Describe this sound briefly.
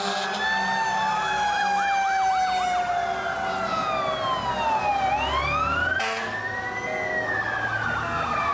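Several fire trucks' sirens wailing together as the trucks pass, overlapping pitches sweeping up and down.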